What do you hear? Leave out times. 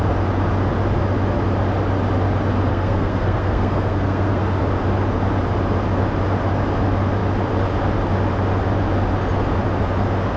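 Caterpillar motor grader's diesel engine running steadily: a deep, even drone that holds the same pitch throughout.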